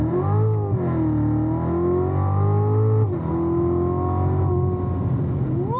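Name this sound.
car engine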